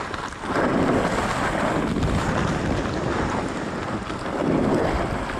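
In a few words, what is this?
skis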